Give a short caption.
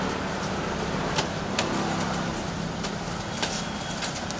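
Street traffic noise with a motor vehicle engine running nearby.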